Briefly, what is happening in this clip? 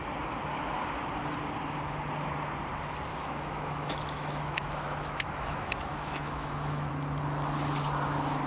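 Steady outdoor background of wind noise and a distant engine hum that comes and goes.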